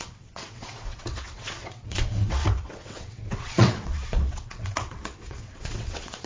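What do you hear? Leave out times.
Foil wrappers of Panini Gold Standard football card packs crinkling as the packs are handled and stacked on a table, with irregular taps and a few louder thumps.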